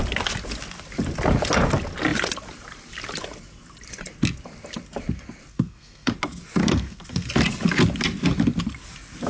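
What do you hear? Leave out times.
Irregular knocks, clunks and rattles of fishing rods and gear being handled on a plastic fishing kayak tied up at a floating plastic dock.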